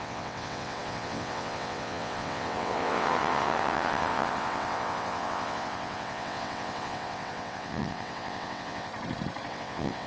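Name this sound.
motorcycle engine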